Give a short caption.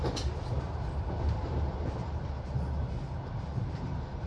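Passenger train carriage heard from inside a sleeper compartment while under way: a steady low rumble of the wheels on the track.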